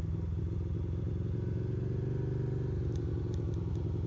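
2006 Ducati Monster 620's air-cooled V-twin running at low riding speed, heard from the rider's seat. Its note swells and eases back off about halfway through.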